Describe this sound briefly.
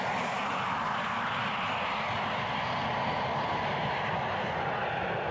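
Dassault Falcon 20 twin-jet's rear-mounted engines running loud and steady as it climbs away.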